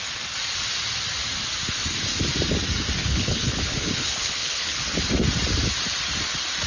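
Bacon sizzling on a propane griddle: a steady hiss, with wind buffeting the microphone in irregular low gusts.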